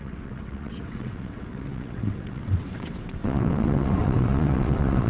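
Steady low rumble of a car driving, heard from inside the cabin, with a few light clicks. About three seconds in it jumps abruptly to louder rushing wind and road noise.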